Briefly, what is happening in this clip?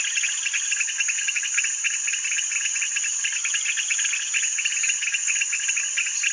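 Insect chorus.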